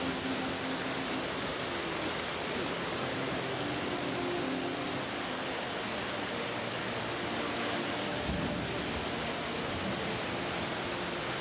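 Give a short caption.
Fountain jets splashing into a stone memorial pool: a steady, even rush of falling water.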